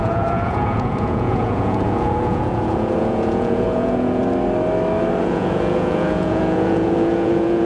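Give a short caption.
BMW E36 M3 Evo's 3.2-litre straight-six driven hard on track, heard from inside the cabin.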